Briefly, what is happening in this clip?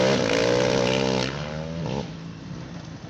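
Racing quad bike (ATV) engines revving hard, the pitch repeatedly climbing and dropping back with the throttle.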